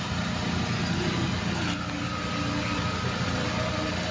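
Fishing pond's water pump running, a loud, steady engine-like drone with a low hum.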